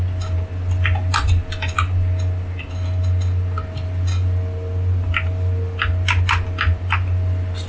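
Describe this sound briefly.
Keystrokes on a computer keyboard and mouse clicks, in scattered bursts of quick taps, as a volume name is typed in. Under them runs a steady low hum.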